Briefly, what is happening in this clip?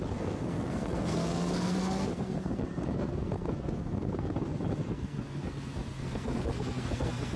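Sportbike engines revving and accelerating past, the pitch climbing through the gears several times over steady engine and road noise.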